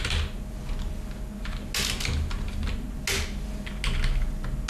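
Computer keyboard keystrokes: a few separate key presses spaced a second or more apart, while code is edited in a text editor, over a faint steady low hum.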